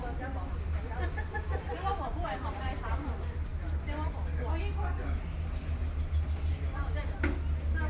羅東林業文化園區, 羅東鎮信義里 - Tourist
in the Park, Birdsong sound, Tourist, Far from the construction site noise, Trains traveling through
Luodong Township, Yilan County, Taiwan